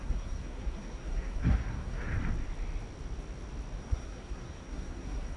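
Wind buffeting the microphone, with a couple of short, sharp breaths about one and two seconds in.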